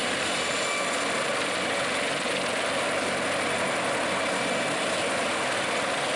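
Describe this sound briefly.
Sikorsky CH-53 heavy-lift helicopter running on the ground, its turbine engines and main and tail rotors turning at a steady loud level. A faint high turbine whine sits over the rotor noise.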